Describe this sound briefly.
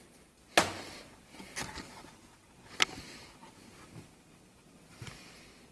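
Handling noise: a few sharp clicks and light knocks.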